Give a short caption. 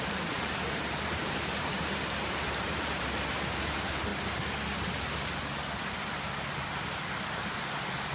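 Small forest creek running over mossy rocks.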